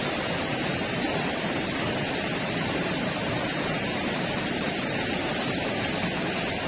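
Steady, even rushing of a flooded river's current.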